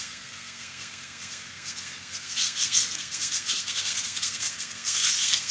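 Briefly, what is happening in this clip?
Paintbrush rubbing and scratching over watercolour paper.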